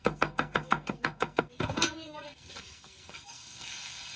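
A metal spatula clatters quickly against a wok of sautéing onions, about a dozen rapid strokes. At about two seconds, chopped pork innards are poured into the hot oil and set up a steady sizzle.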